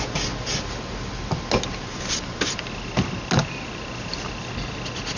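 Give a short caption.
A colourless blender pencil scratching over coloured pencil on paper in quick, fine back-and-forth strokes as it blends the colours together.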